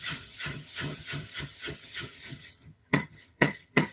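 Foam blending brush scrubbed back and forth over cardstock, a quick even rhythm of about three strokes a second, working ink into the paper. Near the end three sharp taps as the brush is dabbed onto the ink pad to pick up more ink.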